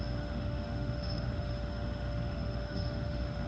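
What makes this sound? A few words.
ambient rumble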